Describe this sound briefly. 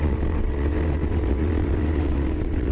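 2015 Triumph Scrambler's air-cooled parallel-twin engine running steadily at highway cruising speed, heard from the rider's seat. The engine note holds even throughout, with no shifts or revving.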